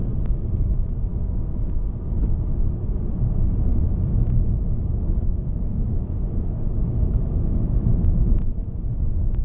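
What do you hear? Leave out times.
Steady low road and tyre rumble inside the cabin of a Ford Mondeo ST220, its 3.0 V6 almost silent under the light load of normal driving. A few faint ticks sound over it.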